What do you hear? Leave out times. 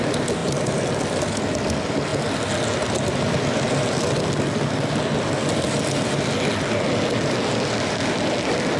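HO scale model train running on its track, heard from a camera riding on one of its cars: a steady rolling rumble and clatter.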